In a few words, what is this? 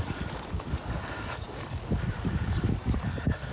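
wind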